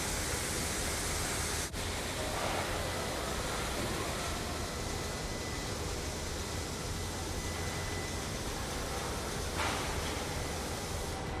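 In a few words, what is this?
rumbling noise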